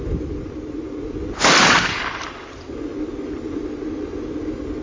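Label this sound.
shotgun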